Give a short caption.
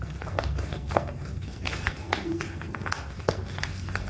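Paper rustling and crinkling as two photographs, stacked face to face, are folded over and pressed together by hand, in many small irregular crackles.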